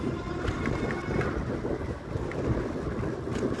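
Wind rushing over the microphone of a camera on a moving bicycle, with the low rumble of the bike rolling along a paved trail.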